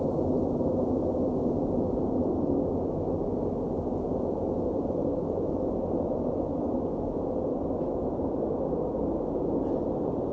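A steady, muffled low drone with no distinct events, all of it in the low and middle range with nothing high above it.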